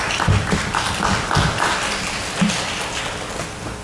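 Footsteps on a hard floor: a quick run of about seven steps in the first two seconds, then one more a little later.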